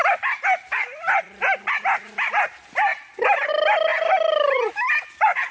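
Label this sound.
dog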